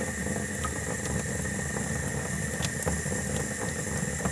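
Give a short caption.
Faucet running a steady, partly opened stream of water into a sink, fed through an electric tankless water heater that is warming it up from cold. A faint steady high tone runs alongside.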